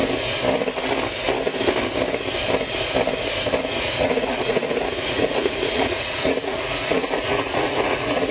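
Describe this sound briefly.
Electric hand mixer running steadily, its beaters whipping egg whites in a stainless steel bowl up to the stiff-peak stage.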